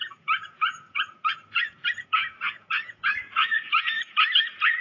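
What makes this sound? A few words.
dog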